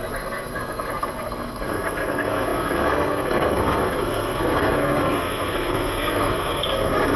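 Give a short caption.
Drill press running while a tapered bit cuts into the inside of a hand-held brass tube, tapering it into a seal-seating profile.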